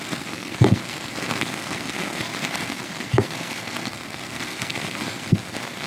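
Computer mouse button clicks over a steady low hiss: a quick double click about half a second in, then single clicks about three and five seconds in.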